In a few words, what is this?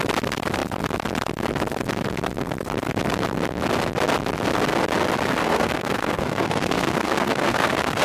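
motorboat wake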